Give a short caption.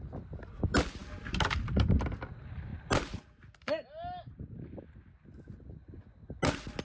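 Rifle shots from a scoped AR-style rifle.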